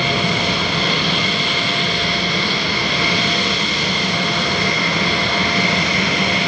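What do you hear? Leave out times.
F-16 fighter jet engines in flight.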